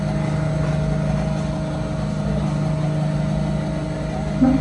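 Small electric motor of a crayon spin-art machine spinning its disc, a steady hum, with a brief louder sound near the end.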